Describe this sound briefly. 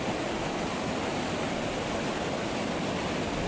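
Steady, loud rush of the Jangkuk River's fast-flowing water.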